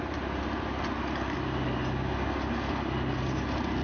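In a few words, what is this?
rail welding machine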